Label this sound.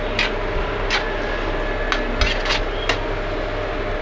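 spatula on wok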